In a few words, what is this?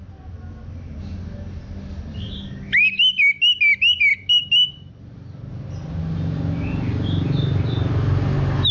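thrush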